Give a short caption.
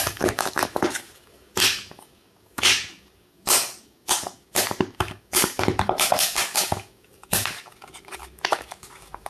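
Thin plastic wrapper crinkling and tearing as it is peeled off plastic surprise-toy eggs, in irregular bursts with sharp clicks and snaps of the plastic shells.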